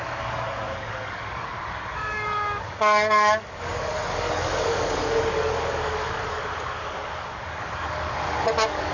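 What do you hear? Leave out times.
Hadley dual air horns on passing dump trucks.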